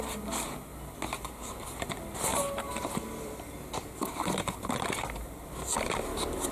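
Small cardboard toy-car box handled and turned in the fingers: light rubbing and taps on the cardboard, with a run of sharper clicks in the second half.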